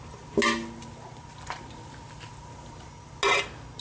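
Two sharp metallic clinks of a utensil knocking against the metal cooking pot, almost three seconds apart; the first rings briefly.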